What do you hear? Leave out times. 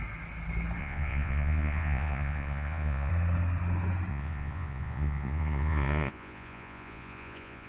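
Off-road 4x4 engines running and revving as they wade through a shallow river, with water splashing around the wheels.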